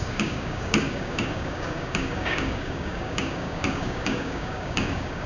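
Stylus tapping and clicking against an interactive touchscreen board while writing, a string of short sharp ticks about two a second at uneven intervals.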